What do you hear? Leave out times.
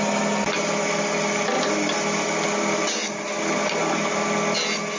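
Woodworking machinery running: a table saw's steady motor hum with frequent sharp knocks and clatter of boards being handled.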